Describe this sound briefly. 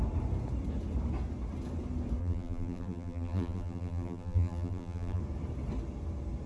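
Ride noise inside a passenger coach of a diesel-hauled stove train running at speed: a steady low rumble of wheels on rail.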